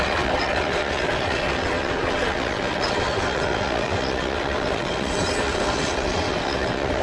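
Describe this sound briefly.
Freight train's tank cars and covered hopper cars rolling past: a steady, continuous rolling of steel wheels on rail.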